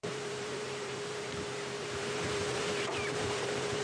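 A steady single-pitched hum over a background hiss, with a brief cut-out of the sound just after the start and one short rising chirp about three seconds in.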